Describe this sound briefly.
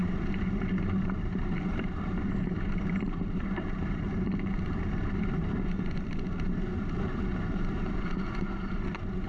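Mountain bike rolling along a gravel towpath, recorded by a GoPro mounted on the bike: a steady rumble of tyres and vibration, with wind on the microphone and small scattered clicks and rattles.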